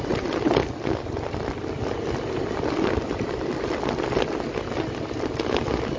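Motorcycle engine running steadily while riding over a rough gravel and dirt road, with a few sharp knocks and rattles from the bumps.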